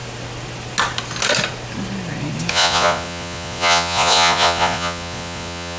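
Metal kitchen utensils clinking and rattling as someone rummages through them for a measuring spoon, in several short clusters of clinks over the first five seconds.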